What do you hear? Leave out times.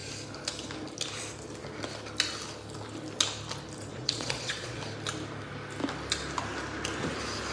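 Several people eating by hand: chewing, lip smacks and wet mouth clicks, with fingers picking at rice and meat on a banana leaf.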